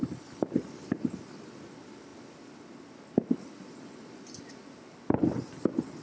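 Aerial fireworks shells bursting about two miles away, heard as dull booms, several in quick pairs, with a denser cluster about five seconds in. A steady background rush runs underneath.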